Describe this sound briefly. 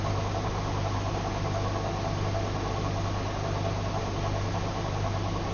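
Hoover A8506 washer-dryer in a cotton rinse.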